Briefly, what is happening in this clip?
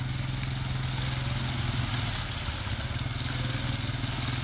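Suzuki KingQuad ATV engine running steadily at low revs, with small rises and dips in pitch as the quad works through mud.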